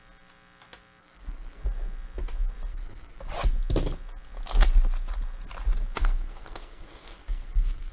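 A sealed Donruss basketball hobby box being unwrapped and opened: several short ripping sounds of its wrapper tearing, starting about three seconds in, over the low rumble of the box being handled.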